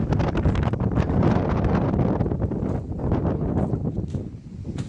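Snowstorm wind blowing hard across the phone's microphone, a loud rushing buffet that swells and falls in gusts, easing briefly about four and a half seconds in.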